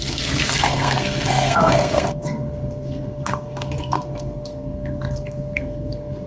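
Purple basil sherbet poured from a stainless steel pot through a mesh strainer. It splashes for about two seconds, with one knock near the end of the pour, then gives way to faint drips and light clicks from the strainer.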